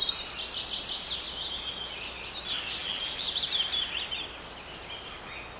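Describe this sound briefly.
Outdoor birdsong: many overlapping high chirps and rapid trills, repeating without a break.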